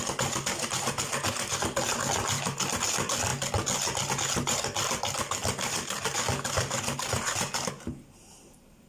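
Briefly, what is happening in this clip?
A fork beating cake batter in a plastic mixing bowl.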